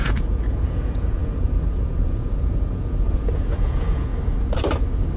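Trading card being handled in a clear rigid plastic toploader: a soft scrape under half a second in and a sharper one about four and a half seconds in, over a low steady hum.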